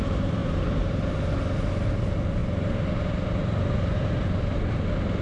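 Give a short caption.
Kawasaki Z650's parallel-twin engine running steadily as the motorcycle cruises at just under 30 mph, with a steady rush of wind and road noise over the engine note.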